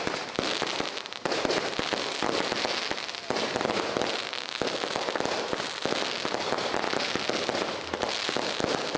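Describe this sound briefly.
Multi-shot consumer firework cake firing a rapid, unbroken string of launches and aerial bursts, one bang after another with no pause.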